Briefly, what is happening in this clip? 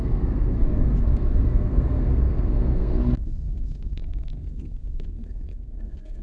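Chevrolet Cobalt sedan on the move: a steady low rumble of engine and road noise.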